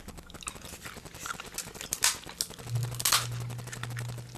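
Close-miked eating of a seafood boil: chewing with many small clicks, a sharp crack a little over two seconds in and a quick double crack about a second later. A low steady hum comes in near the middle.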